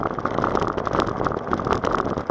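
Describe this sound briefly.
Bicycle tyres rolling on a rough asphalt path with a steady rushing noise.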